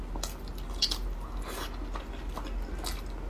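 A person chewing and biting soft, wet food: a steamed bun topped with pork, napa cabbage and glass-noodle stew. The mouth sounds come as scattered short, soft clicks.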